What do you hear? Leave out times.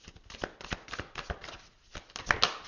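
Tarot cards being handled and shuffled.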